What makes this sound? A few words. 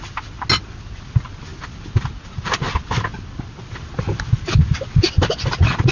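spoon and bowl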